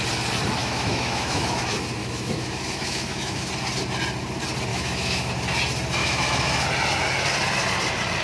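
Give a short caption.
Pressure washer running: a steady motor hum under the hiss of the water jet spraying motorcycles.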